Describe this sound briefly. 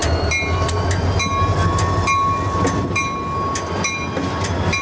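CSX freight locomotives, EMD GP40-2 diesels, rumble past slowly with wheels clicking over the rails.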